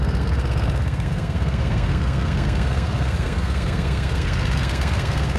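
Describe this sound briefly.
Rental go-karts running slowly in a pit lane.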